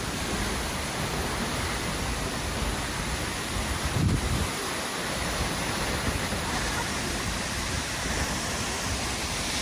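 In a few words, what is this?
waterfall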